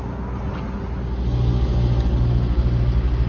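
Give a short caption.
Street traffic, cars driving past, heard through a camera fixed on a moving bicycle.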